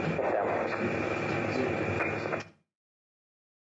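Steady noisy background of the pilot–air traffic control radio recording, with a thin high whine running through it and a sharp click about two seconds in. It stops abruptly a little before three seconds in, leaving dead silence.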